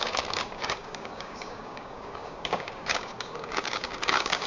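Plastic bag of shredded cheese crinkling as a hand reaches in and pulls out cheese, in short irregular crackles, with a quieter stretch in the middle.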